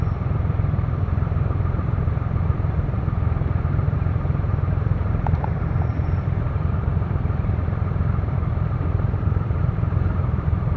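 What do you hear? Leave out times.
Triumph Rocket III Classic's 2.3-litre three-cylinder engine running steadily while the bike rides at low speed, a constant low drone with no marked revving.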